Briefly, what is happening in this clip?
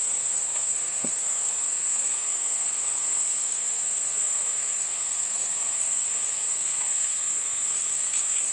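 A chorus of insects, a steady high-pitched drone without a break. Scattered faint ticks and rustles sound over it.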